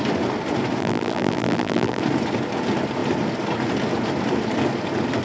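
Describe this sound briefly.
Heavy rain falling on a corrugated zinc sheet roof: a steady, dense patter that keeps an even level throughout.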